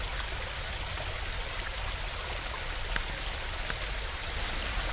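Shallow creek of ice melt-off running over rocks and leaves: a steady, even rush of flowing water.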